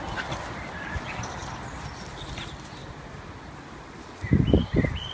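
Shiba Inu and Caucasian Shepherd puppy play-fighting, with three short, low grunts close together near the end. Birds chirp faintly in the background.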